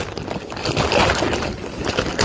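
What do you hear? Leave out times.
Crinkling and rustling of something being handled, with many scattered clicks and knocks.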